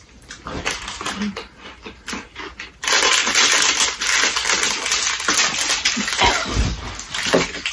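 Plastic snack wrapper crinkling as it is torn open and handled: a few faint rustles, then dense crackling from about two and a half seconds in. There is a dull thump about two-thirds through.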